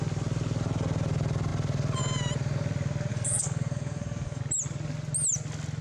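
A small engine running steadily with a low, fast-pulsing hum. A short high call comes about two seconds in, and three sharp, very high chirps come near the end.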